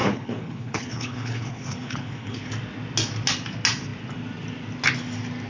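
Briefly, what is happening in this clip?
Plastic spoon knocking and scraping against a stainless steel bowl while stirring raw meat chops in a thick wet marinade, with irregular clacks and wet squelching over a steady low hum.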